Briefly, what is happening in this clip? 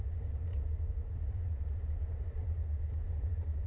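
Wind buffeting the microphone while riding a bicycle: a steady, loud low rumble with a noisy hiss of road noise above it and a couple of light clicks.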